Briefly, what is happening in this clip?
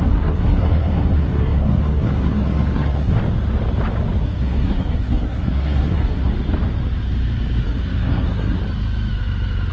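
Motorcycle engine running under way, heavily masked by wind buffeting on the microphone.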